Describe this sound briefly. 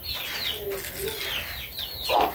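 Birds chirping in quick runs of short, falling chirps, with a few louder, sharp calls mixed in.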